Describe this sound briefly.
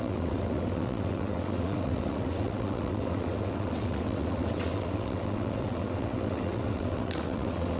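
Oxy-fuel brazing torch burning with a steady hiss, with faint clicks of work on the copper tubing.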